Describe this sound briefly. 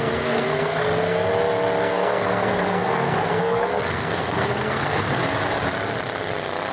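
Several demolition-derby pickup trucks' engines revving up and down over one another as the trucks manoeuvre and ram each other in the arena.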